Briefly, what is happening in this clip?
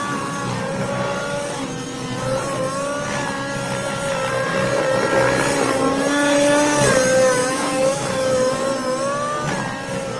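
Synergy N5C nitro RC helicopter in aerobatic flight: its Nova Rossi REX 57 two-stroke glow engine and rotor blades run at a high, steady pitch that wavers and dips as the rotor loads and unloads through the manoeuvres. It gets louder.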